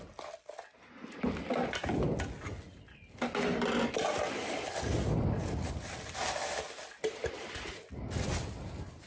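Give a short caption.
A MalloMe cookware set being unpacked and handled: pots, lids, bowls and utensils clink and knock against each other and the cooktop, with handling noise between the knocks. The sound comes in short stretches broken by sudden gaps.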